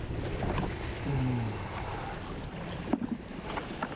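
Wind buffeting the microphone over the wash of sea waves on the shore, a steady noisy rush. A brief low vocal sound comes about a second in, and a couple of sharp clicks a little after three seconds in.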